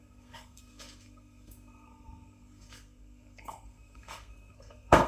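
A man drinking from a glass of water: faint swallowing and mouth clicks, then one short, much louder sound about five seconds in.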